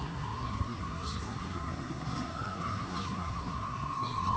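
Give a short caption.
Distant siren wailing slowly.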